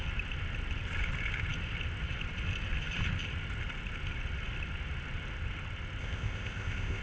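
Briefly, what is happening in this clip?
Riding noise of an e-bike with a Bafang BBS-02 mid-drive motor at speed: wind rumbling on the helmet or chest camera's microphone under a steady high whine.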